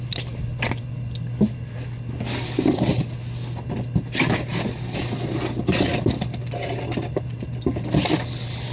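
Comic books and paper being handled: scattered light knocks and clicks, with longer rustling slides about two and a half seconds in and near the end, over a steady low hum.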